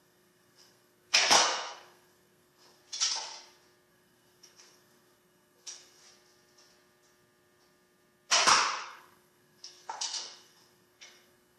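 A 50-pound ash self bow shot twice: each shot a sharp, loud crack of the string on release, followed less than two seconds later by a second, quieter sharp knock. A steady low electrical hum runs underneath.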